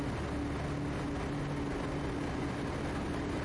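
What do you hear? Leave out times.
Quest Kodiak's single PT6A turboprop engine and propeller at takeoff power during the initial climb, heard in the cabin as a steady drone with a held low hum.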